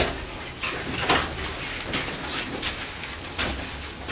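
A few scattered footsteps and soft knocks, about four in all, with faint hiss between them.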